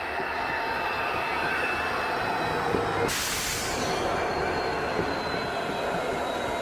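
Passenger train led by an EMD WDP4D diesel locomotive running past on the next track, with a steady rumble of coach wheels on the rails and thin, steady squealing tones. A short burst of hiss comes about halfway through.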